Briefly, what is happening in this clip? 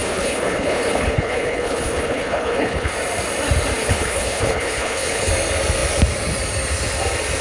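Motors of a radio-controlled scale tracked excavator running, a steady mid-pitched whine, with scattered scrapes and clicks as the machine works.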